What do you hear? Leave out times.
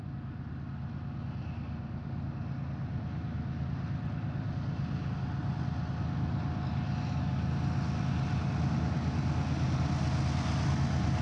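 Lead GE diesel locomotives of a BNSF intermodal train (ES44C4s, a Dash 9-44CW and an ES44AC) approaching, their engine rumble growing steadily louder as the train draws near.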